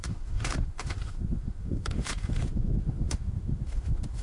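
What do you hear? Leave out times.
Handling noise on a handheld camcorder's microphone: an irregular low rumble with many sharp clicks and knocks, some in quick runs.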